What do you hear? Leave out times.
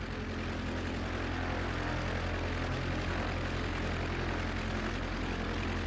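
Early biplane's propeller engine droning steadily in flight.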